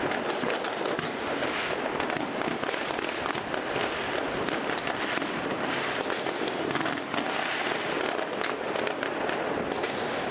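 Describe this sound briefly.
Dense, continuous crackling and popping of many New Year fireworks and firecrackers going off in many places at once, a steady din of countless overlapping bangs with no single blast standing out.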